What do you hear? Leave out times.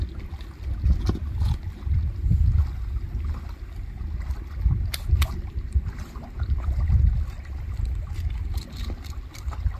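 Wind rumbling on the microphone.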